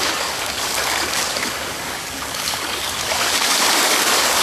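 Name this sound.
ocean waves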